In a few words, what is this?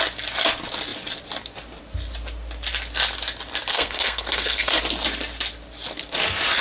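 card pack wrapper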